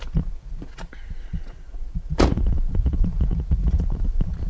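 Clattering and knocking of someone reaching into a car's cabin and then walking on a concrete driveway, over a low rumble. One sharp thump about two and a half seconds in stands out.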